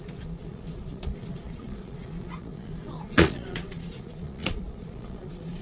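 Low steady hum with a few sharp taps or clicks, the loudest about three seconds in and two fainter ones shortly after.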